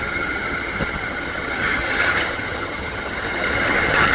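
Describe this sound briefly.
Ocean surf breaking and washing close by in shallow water, swelling and easing several times.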